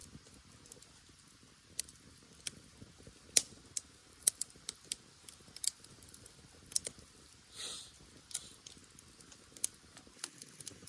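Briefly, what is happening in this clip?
Firewood burning in a campfire: irregular sharp crackles and pops over a low rumble of flame.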